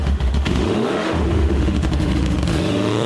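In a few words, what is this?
ATV engine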